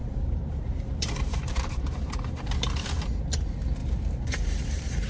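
Foil burger wrapper crinkling in short rustles and a person chewing, over a steady low hum inside a car.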